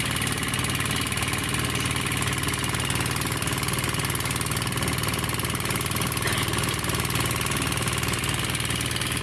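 A boat engine running steadily while the boat is underway, a continuous even drone with a fast pulse.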